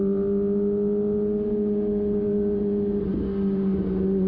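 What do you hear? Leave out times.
Kawasaki ZX-25R's inline-four 250 cc engine running through an aftermarket DX Generation Prorace exhaust with the dB killer out, holding steady revs while cruising.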